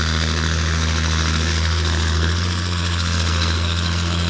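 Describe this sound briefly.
Caterpillar 977K track loader's diesel engine running as the machine is driven toward a lowboy trailer for loading.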